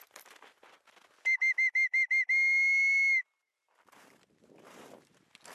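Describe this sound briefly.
A whistle blown to call a dog back.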